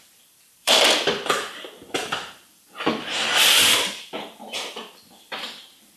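Cardboard shipping box being torn open by hand: a sharp rip about half a second in, then scraping and tearing of the flaps and packing tape, with a longer tearing sound near the middle and the rustle of packing paper being pulled out near the end.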